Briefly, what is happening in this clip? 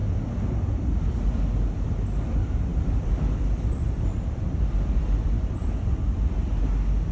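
Docklands Light Railway train pulling out along the platform, its wheels on the track making a steady low rumble.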